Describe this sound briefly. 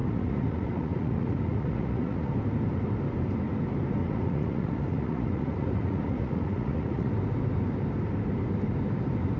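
Steady cabin noise of a jet airliner climbing after takeoff: an even rumble of the underwing turbofan engine and rushing air, with a faint steady whine above it, heard from inside the cabin at a window seat over the wing.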